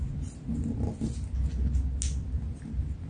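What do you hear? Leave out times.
Square of coloured origami paper being folded and creased by hand: faint, scattered crinkles and rustles of the paper.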